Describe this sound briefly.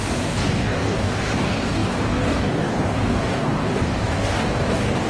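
Water running from a hose into a plastic bucket and splashing onto a wet concrete floor while knives are rinsed in the stream, over a steady low rumble.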